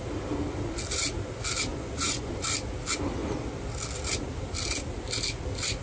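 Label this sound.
safety razor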